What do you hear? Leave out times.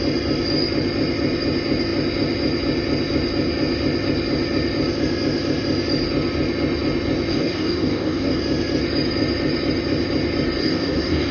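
Hydraulic pump of a Lesu RC hooklift truck with loader crane running steadily, a constant mechanical hum and whine, while the hooklift arm lowers the dump bin and the crane arm unfolds.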